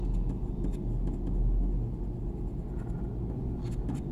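Colored pencil scratching faintly on paper in short shading strokes, over a steady low hum.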